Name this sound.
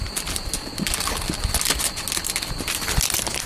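plastic packaging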